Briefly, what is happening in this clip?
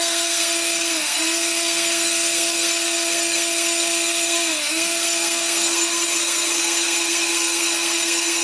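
Cordless drill spinning an old resistor against a flat file, grinding off the coating to expose the gold-plated end cap. The motor holds a steady pitch with a rasping hiss over it, and its pitch sags briefly a few times as the resistor is pressed harder on the file.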